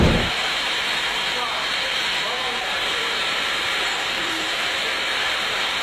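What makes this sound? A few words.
hiss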